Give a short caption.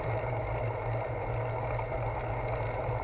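Steady wind rumble and road noise picked up by a handlebar-mounted GoPro on a bicycle moving along a damp road, with a strong low hum that never breaks.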